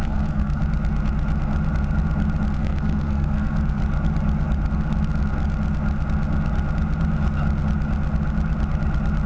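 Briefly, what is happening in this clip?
Fishing boat's engine running steadily at idle, a constant low hum.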